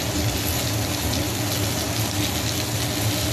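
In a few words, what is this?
frying food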